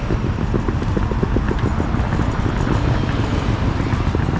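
Road traffic on a city street, with cars passing, under a steady choppy low rumble of wind buffeting the microphone.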